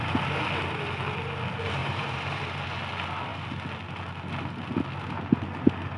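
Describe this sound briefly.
Dosa batter sizzling on a hot tawa as it is spread thin with a ladle, a steady hiss that slowly dies down as the batter sets.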